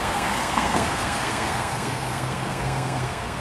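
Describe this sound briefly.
A steady rumble of engine and traffic noise gives way at a cut to grade-crossing bells ringing with a rapid, even stroke. Over the bells, an approaching NJ Transit PL42AC locomotive sounds its five-chime Nathan K5LA air horn for the crossing: a long blast, a short one and another long one.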